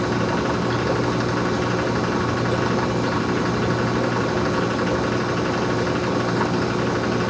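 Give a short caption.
Aquarium filter and pump equipment running: a steady electric hum with an even hiss of circulating water.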